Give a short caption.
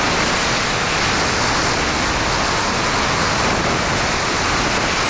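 Freefall wind rushing over a GoPro's microphone during a skydive: a loud, steady rush of air with no let-up.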